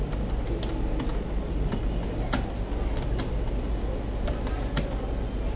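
Typing on a computer keyboard: a few irregular keystroke clicks, spaced unevenly, over a steady low hum.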